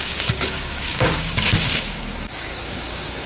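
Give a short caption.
Steady high-pitched insect drone.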